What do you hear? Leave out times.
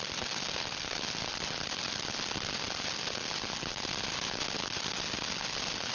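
Feng Shui Cascade firework, loaded with 300 grams of powder, burning with a dense, continuous crackle of fast small pops.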